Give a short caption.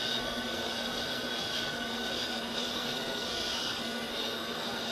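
Electric motor and propeller of an FPV aircraft, recorded by its onboard camera.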